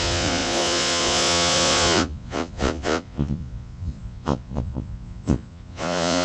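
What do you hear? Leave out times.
Cordless drill driving screws through a metal jar lid into a wooden block.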